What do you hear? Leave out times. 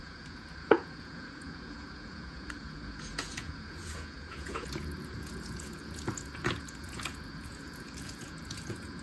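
Scattered sharp clicks and light taps, about fifteen at irregular intervals, over a faint steady hum.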